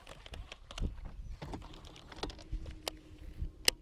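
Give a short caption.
Quick irregular clicking and rattling from a fishing rod and baitcasting reel being handled.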